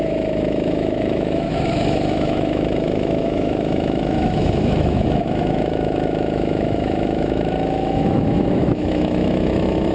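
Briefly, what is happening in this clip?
Go-kart's small engine running at speed, its pitch rising and falling again and again as the throttle opens on the straights and eases into the corners.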